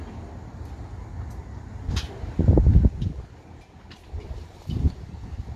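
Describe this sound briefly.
Lemon pieces being cut with a knife and pushed into the neck of a plastic jug.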